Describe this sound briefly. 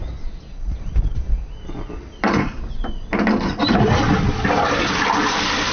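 A few knocks and clatters.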